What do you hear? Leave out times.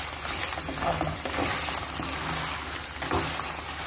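Chunks of pre-boiled beef frying in hot oil in a pan.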